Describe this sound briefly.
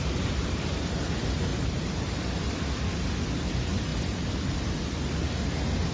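Steady, loud turbine roar of a C-17 transport aircraft heard inside its cargo bay with the rear ramp open, a deep rumble under a wide hiss.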